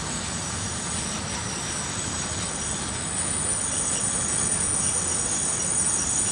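Container freight train wagons rolling past: a steady rumble of wheels on rail with a thin, high wheel squeal over it. The squeal and the overall level grow louder in the second half.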